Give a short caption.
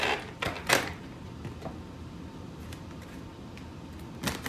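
Inflated long latex balloon rubbed and squeezed in the hands, squeaking in a handful of short, irregular bursts.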